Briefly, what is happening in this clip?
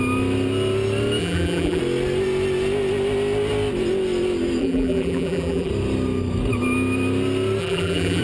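Stock car engine racing around a short oval.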